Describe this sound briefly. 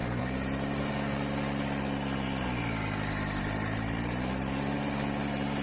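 Mahindra diesel tractor engine labouring under heavy load as its rear wheels spin in loose soil.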